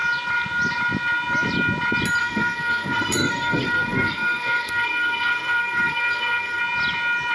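Level crossing warning bells ringing continuously, a steady multi-toned chime with quick repeated strokes, while the barriers are down for an approaching train. A low, uneven rumble runs underneath.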